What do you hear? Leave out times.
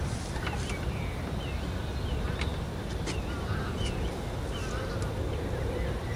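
Many short bird calls scattered throughout, with greylag geese and mallards calling among them, over a steady low background noise.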